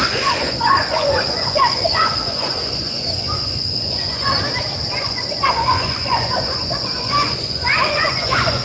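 Insects trilling in one steady high note, with scattered short bird chirps over it.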